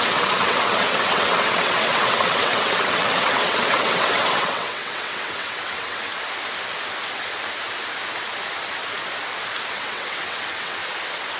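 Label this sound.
stream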